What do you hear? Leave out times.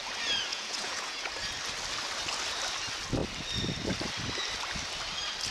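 Sea water lapping and sloshing around a kayak, with occasional low paddle splashes, and seabirds at the cliffs giving short high calls.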